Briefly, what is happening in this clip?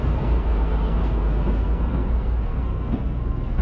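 Class 52 'Western' diesel-hydraulic locomotive pulling slowly into the platform.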